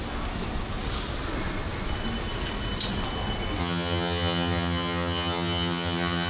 THSR Hsinchu Station, Zhubei City - Walking at the station
Walking at the station